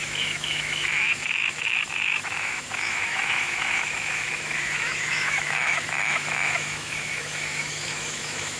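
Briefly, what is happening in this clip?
A chorus of frogs calling.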